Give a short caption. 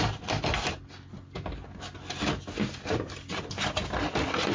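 A Blu-ray player's cover being pressed back onto its chassis and handled: a string of clicks, taps and knocks as the cover and its clips are pushed into place.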